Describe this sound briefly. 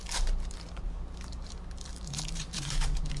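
Foil trading-card packs being torn open and crinkled by hand, in a string of short, sharp rustles.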